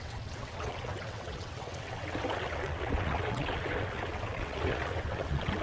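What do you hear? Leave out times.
Wind buffeting the microphone outdoors.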